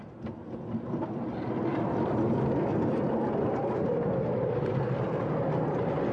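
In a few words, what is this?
train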